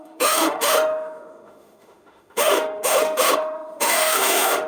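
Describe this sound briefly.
12-volt electric winch running and reeling in its cable to lift and tip a homemade loader bucket.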